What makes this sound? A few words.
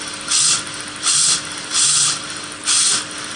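electric motor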